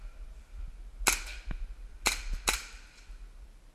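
Airsoft guns firing: three sharp single shots, about a second in, about two seconds in and again a moment later.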